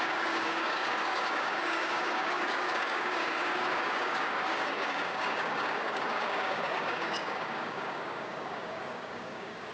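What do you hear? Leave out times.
Jafo FYD-32 milling machine running, its cutter milling a C45 steel bar with a dense, loud mechanical rattle and gear noise.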